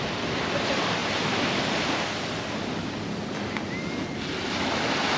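Sea waves breaking and washing up on a beach, the surf swelling and easing, with some wind on the microphone.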